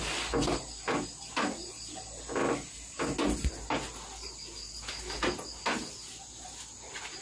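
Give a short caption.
Irregular knocks and thuds of someone moving about inside a wooden plank house: steps on the boards, a door, clothes being pulled from wall hooks and a jacket rustling on. A steady high insect drone runs behind.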